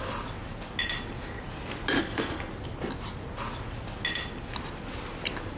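Chopsticks clinking against porcelain bowls during a meal: a few separate, sharp, briefly ringing clinks, the loudest about two seconds in.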